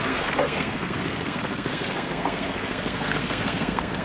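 Steady outdoor wash of wind and water at the shore, with a few faint ticks.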